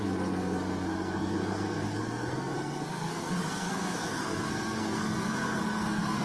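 Engines of 4x4 off-road SUVs working under load through deep sandy ruts. The engine note rises and falls as they are revved.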